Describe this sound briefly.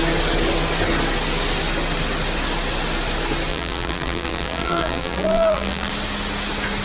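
Engine of the concrete placing truck running steadily.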